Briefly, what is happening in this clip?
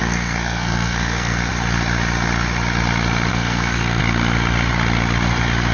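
Steady engine-like drone from a running scale-model tractor pulling a disc harrow through sand.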